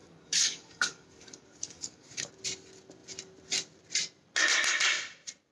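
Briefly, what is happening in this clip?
A steel spoon scraping and tapping on a stainless steel plate as wet potato starch is spread across it, in short irregular strokes.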